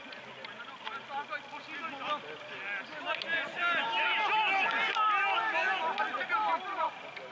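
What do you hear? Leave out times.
Several voices shouting across an open rugby field during play.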